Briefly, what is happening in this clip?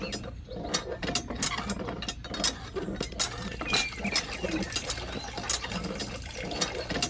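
Miniature plastic hand pump being worked, its mechanism clattering in quick, irregular clicks with brief squeaks, over a low steady hum, as it pumps water into a toy pond.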